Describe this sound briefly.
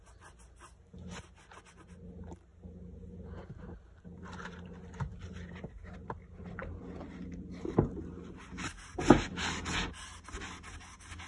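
A wet magic eraser scrubbing a boot's rubber wedge sole.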